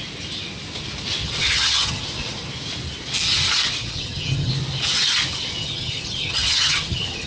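Safety pin drawn down fresh ti leaves to shred them into strips: a faint scratchy tearing stroke about every second and a half, five in all.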